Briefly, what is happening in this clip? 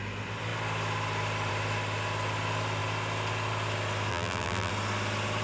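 John Deere 8200T track tractor's 8.1-litre inline six-cylinder diesel running steadily under load as it pulls a Lemken plough through mud.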